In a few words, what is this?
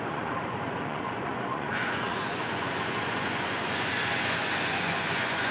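lathe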